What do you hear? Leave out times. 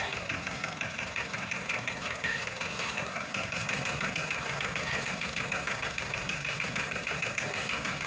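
Diesel engine of a small old Deutz tractor running steadily with an even, rapid beat, driving its cable winch under load as it pulls a hilling plough through the soil.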